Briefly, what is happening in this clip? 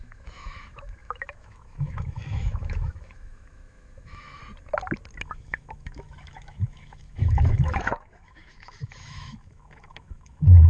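Diver breathing through a regulator underwater in a slow, even cycle.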